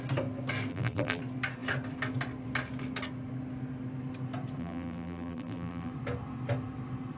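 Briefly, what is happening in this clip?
A metal tool scraping and knocking in a pellet grill's fire pot, breaking up clumped, goopy ash left by bad pellets.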